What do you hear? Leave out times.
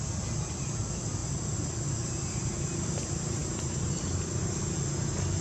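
Steady outdoor background: a constant high-pitched insect drone over a low rumble.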